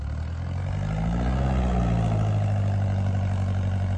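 A truck engine revs up over about a second and a half, then holds loud, steady high revs.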